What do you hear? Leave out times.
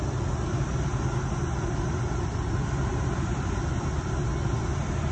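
Open-cockpit biplane in flight: the radial engine and propeller drone under a heavy rush of wind buffeting the microphone.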